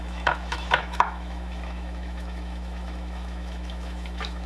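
Knife and hands working a boiled whole chicken on a wooden cutting board: three sharp taps in quick succession in the first second and a half, and a faint one near the end, over a steady low hum.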